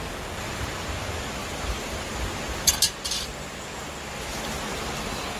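Three or four light clinks in quick succession about two and a half seconds in, over a steady rushing background.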